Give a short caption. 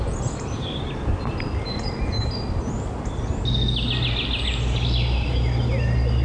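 Small songbirds calling in woodland: many short, high chirps and quick trills.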